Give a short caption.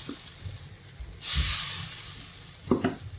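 Palappam batter sizzling as it is ladled into a hot nonstick appam pan.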